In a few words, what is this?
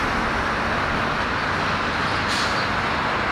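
jet engine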